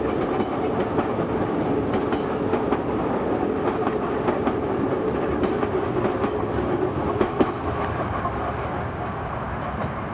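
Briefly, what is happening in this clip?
Kyiv metro train of the E series (Ezh/Em type cars) passing on surface track.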